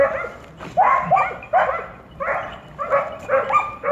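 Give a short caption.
Scent hound giving tongue on a hare's trail.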